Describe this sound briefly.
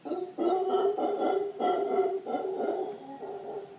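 Mantled howler monkey howling.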